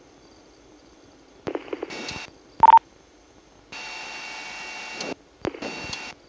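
Two-way police radio keyed without speech: short bursts of static hiss, two of them each followed by a brief, loud high beep, over a steady low hum.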